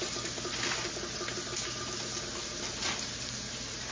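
Onions and fried-chicken crumbs sizzling gently in leftover grease in a stainless skillet, with a fine steady crackle and a steady low hum underneath.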